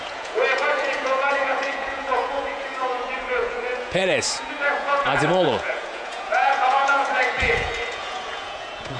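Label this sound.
male voice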